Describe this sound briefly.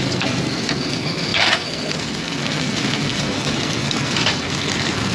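Cubes of bột chiên rice cake sizzling in hot oil in a large flat frying pan over high heat, a steady crackling fry. Metal spatulas scrape and clink against the pan throughout.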